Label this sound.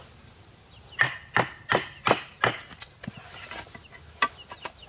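bamboo strikes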